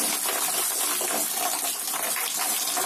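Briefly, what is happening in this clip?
Water pouring out of the open heating-element port of an electric water heater tank as it is flushed during cleaning.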